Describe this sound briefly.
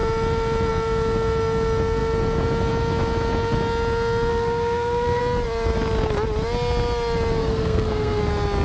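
Yamaha R6 inline-four sportbike engine running at high revs under way, a steady high-pitched note that dips and jumps briefly several times as the rider changes gear, with wind rushing past the microphone.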